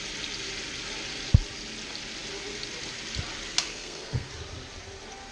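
Speckled trout fillets frying in hot oil in a pan, a steady sizzle. A few knocks and clicks sound over it, the loudest about one and a half seconds in.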